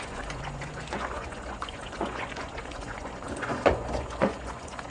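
Thick tomato stew simmering and bubbling in an enamelled cast-iron pot as a silicone spatula stirs shrimp and okra through it, with wet squelches and a couple of sharper knocks near the end.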